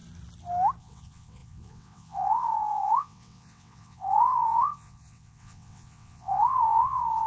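American bully puppy whining: four high, wavering whines, each ending with an upward lift. The first is short, and the second and fourth are the longest, about a second each.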